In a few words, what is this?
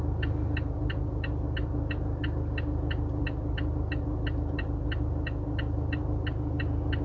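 car indicator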